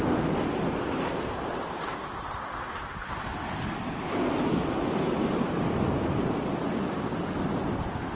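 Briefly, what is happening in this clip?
Black Sea surf breaking and washing up a pebble beach, swelling and easing with each wave.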